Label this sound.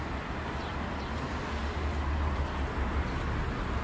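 traffic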